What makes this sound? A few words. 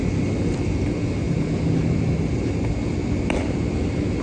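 outdoor ambience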